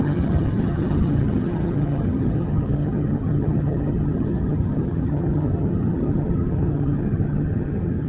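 Steady low rumble of ocean surf breaking along the beach, with wind on the microphone.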